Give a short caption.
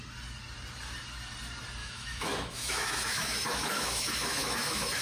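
A VEX competition robot's motors and intake rollers whirring as it drives across the field and works at a goal tower.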